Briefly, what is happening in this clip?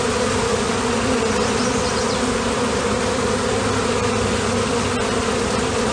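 A swarm of honeybees buzzing in a steady, continuous hum as they cluster on a hive box and walk inside. A few faint, high, short chirps come through now and then.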